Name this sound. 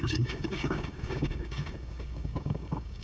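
wrench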